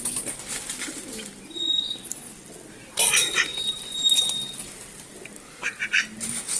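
Ducks' faint, soft low calls, with a burst of rustling and clicks about three seconds in as a duck snatches a fish from a hand. A thin high whistle follows briefly, and there are a few more clicks near six seconds.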